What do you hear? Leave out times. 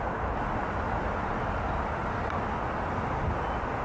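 A steady, distant rumble of jet engines from a taxiing airliner at idle thrust.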